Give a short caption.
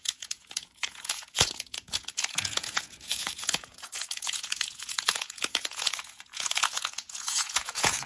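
Foil wrapper of a Pokémon trading-card booster pack being torn open and worked by hand: irregular crinkling and crackling of the foil.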